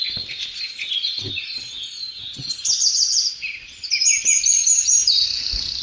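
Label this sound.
bird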